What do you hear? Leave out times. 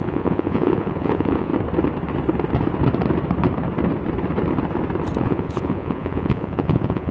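A fireworks display: a dense, unbroken barrage of bursting shells and crackling.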